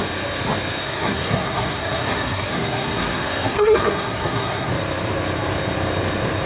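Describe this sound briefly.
Queensland Railways PB15-class steam locomotive pulling away under steam.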